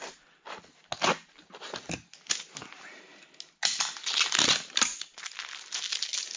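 Clear packing tape crackling and ripping as it is pulled and handled on a handheld tape-gun dispenser, in irregular short strokes, with a denser run of crackling about three and a half seconds in.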